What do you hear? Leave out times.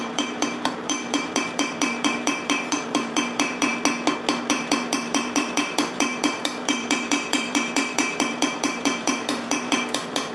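Arc welding with a nickel rod on an engine piston.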